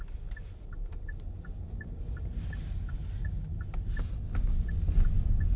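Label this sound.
turn signal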